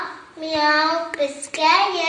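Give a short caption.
A young girl singing unaccompanied in short, held phrases with brief pauses between them.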